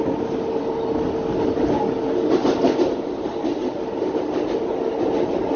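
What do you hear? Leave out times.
Inside a moving New York City Subway R142A car: the steady running noise of the train, with a few sharp clacks from the wheels.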